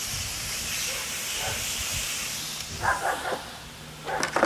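Pork chops and chicken sizzling on the hot grates of a wood-fired Santa Maria grill, a steady hiss that fades about three seconds in. A dog barks briefly twice, about three seconds in and again near the end.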